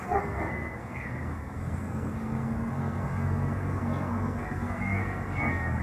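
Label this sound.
animal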